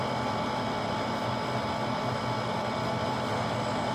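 Steady room noise: a low, even hum with hiss and no distinct events.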